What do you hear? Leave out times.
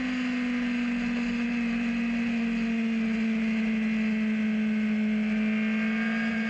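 Yamaha R1 inline-four sportbike engine heard from the rider's seat at full throttle.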